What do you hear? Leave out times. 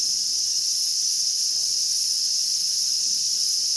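The 80 W LED floodlight's driver giving off a steady high-pitched whine, its 'singing' unchanged throughout. The owner guesses the noisy driver is on its way out.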